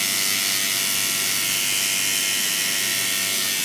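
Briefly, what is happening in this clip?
RejuvaPen electric microneedling pen buzzing steadily as its needle tip is worked over the facial skin.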